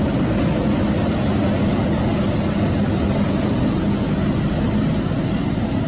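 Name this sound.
traffic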